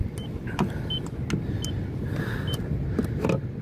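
A TC-777 paint thickness gauge gives four short high beeps, one each time its probe is pressed to the car's painted body panel to take a coating reading. Light clicks of the probe against the paint come with them, and a brief louder knock comes near the end.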